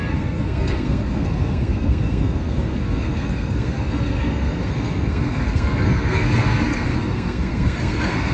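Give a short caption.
Steady low outdoor rumble of wind on the microphone mixed with distant road traffic.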